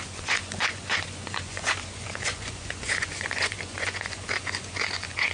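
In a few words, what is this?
grooming brush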